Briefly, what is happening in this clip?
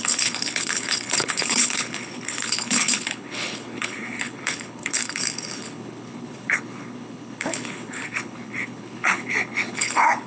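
Infant babbling in a few short bursts.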